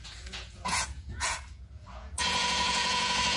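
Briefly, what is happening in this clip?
A few scattered clicks and knocks.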